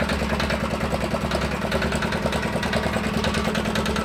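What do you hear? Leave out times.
Yanmar SSA50 small diesel engine running steadily, with a quick, even beat of firing strokes.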